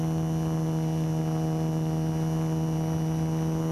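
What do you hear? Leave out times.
Electric motor and propeller of a HobbyZone Super Cub LP radio-controlled model airplane in flight: a steady whine.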